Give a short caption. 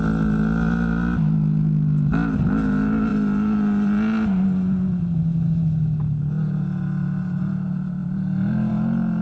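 Kart cross buggy's engine running hard, its pitch rising and falling again and again with the throttle, with short dips where it eases off for the turns.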